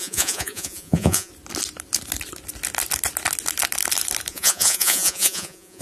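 Hockey card pack wrapper being torn open and crinkled: a dense run of sharp crackling rustles with one dull thump about a second in, stopping near the end.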